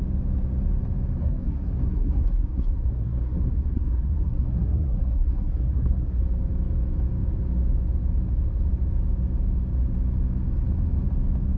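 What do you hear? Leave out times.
Steady engine drone and low road rumble from a vehicle cruising at an even speed on an asphalt road.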